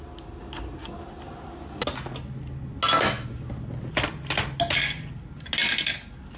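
Dried eggshells dropped by hand into a plastic food processor bowl: a string of light clattering knocks that begins about one and a half seconds in, the loudest about a second later.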